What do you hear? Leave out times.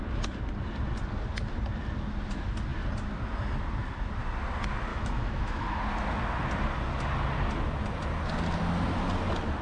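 Road traffic: cars passing, their noise swelling and fading several times over a steady low rumble.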